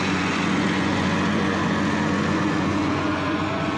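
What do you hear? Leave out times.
Sonalika DI-50 RX tractor's diesel engine running under load as it drives a rotary tiller through dry field soil, with the tiller's churning noise over a steady low engine hum.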